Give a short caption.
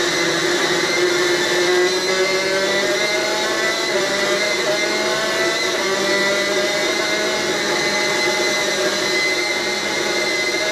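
Superkart's two-stroke engine at racing revs, heard from on board.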